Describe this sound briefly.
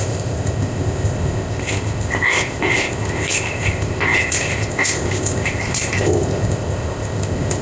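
A steel spoon stirring and scraping peanuts as they dry-roast on a blackened griddle.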